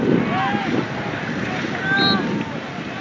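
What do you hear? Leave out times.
Distant shouts and calls from players and people around an open soccer field, with wind rumbling on the microphone.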